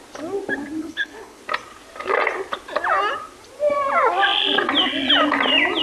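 Female francolin (teetar) calling: a string of squeaky, gliding chirps and twitters that turns busier about three and a half seconds in, ending with a quick run of short falling notes.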